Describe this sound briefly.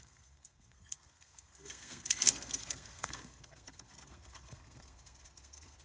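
Scattered light clicks and clinks of metal parts being handled.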